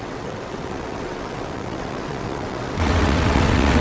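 Steady rush of wind and moving water heard from the deck of a river cruise boat under way. About two and a half seconds in it jumps louder, with a deep steady rumble joining the hiss.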